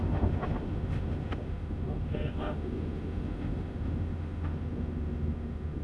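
2005 Suzuki GSX-R1000 inline-four with a full Yoshimura exhaust, running at a steady cruise with an even low drone and no revving.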